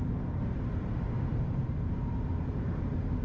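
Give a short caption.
Class 331 electric multiple unit heard from the driver's cab: a steady low rumble.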